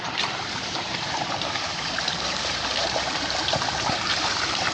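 Water running and trickling over a small concrete weir in a fish-pond inlet channel, a steady splashing flow, with a few faint clicks.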